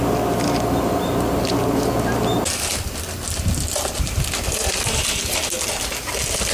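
A steady low engine hum, as of the docked ferry idling, which cuts off about two and a half seconds in. It gives way to irregular footsteps on asphalt and light patters and clicks as a crowd of cats walks along the road.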